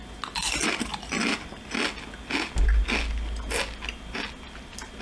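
A person crunching and chewing a mouthful of kettle-cooked potato chips: a string of short, sharp crunches that grow fainter toward the end.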